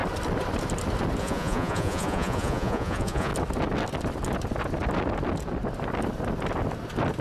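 Ride in a moving vehicle: wind buffeting the microphone over a steady road rumble, with quick irregular rattling clicks throughout.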